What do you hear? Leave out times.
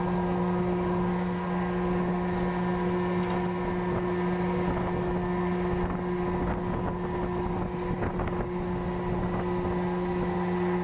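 A ship's engines running as the ship pulls away from the quay.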